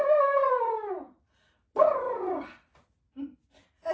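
A woman's wordless vocal call, long and sliding down in pitch, then a second shorter falling call about two seconds in.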